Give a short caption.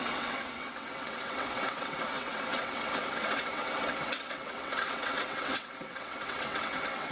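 Cordless drill driving a Monster Mill roller grain mill as it crushes malt: a loud, steady motor whine over the grinding rattle of grain through the rollers.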